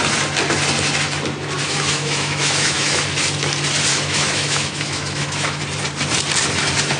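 Packing material crinkling and rustling as it is pulled out of the top of an air cooler, a dense run of small crackles.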